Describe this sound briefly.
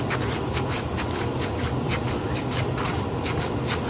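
1996 Signature Rookies basketball cards being passed one at a time through the hands as they are counted.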